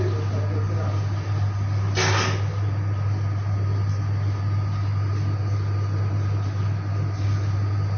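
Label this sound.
machine hum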